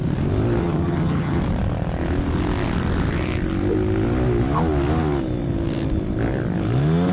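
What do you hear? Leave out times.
Honda CRF230 four-stroke single-cylinder dirt bike engine, heard from on the bike, revving up and falling back again and again as the throttle is opened and closed through corners and straights, with wind rushing over the microphone.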